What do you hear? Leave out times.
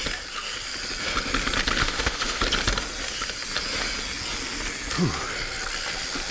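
Full-suspension mountain bike descending a rocky, rooty dirt trail, heard close up from a chin-mounted camera: a steady rush of wind and tyre noise over dirt, broken by knocks and rattles from the bike over roots and rocks.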